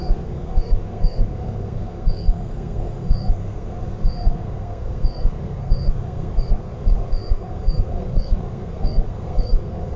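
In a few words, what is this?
chirping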